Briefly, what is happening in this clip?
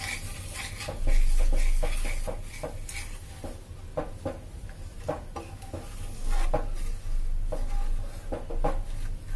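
Wooden spatula stirring hot milk in a nonstick pan while sugar dissolves, with frequent knocks and scrapes of the spatula against the pan.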